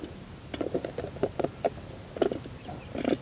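Plastic compression fitting creaking and clicking in short, irregular bursts as its nut is turned with multi-grip pliers while the body is held. A few short bird chirps sound above it.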